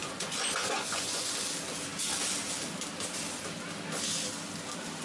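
Jowar roti on a hot tawa hissing in short sizzles as a wet cotton cloth is pressed over it, with a cluster of quick taps and scrapes about a second in.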